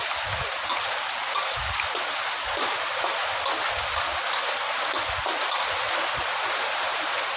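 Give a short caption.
A steel spoon clinking and scraping against a steel plate in short clusters of sharp clicks, over a steady hiss of rain.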